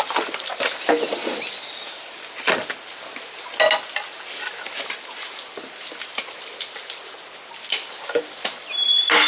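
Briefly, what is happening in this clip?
A hand tool striking wood again and again. A few light knocks come first.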